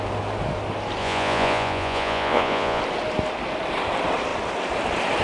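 Small sea waves washing onto a sandy beach, the hiss swelling and easing every couple of seconds. A low steady hum underneath stops about one and a half seconds in.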